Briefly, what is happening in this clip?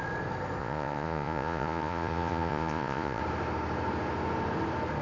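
Interior sound of an MCI D4000 coach with a Detroit Diesel Series 60 engine, running steadily.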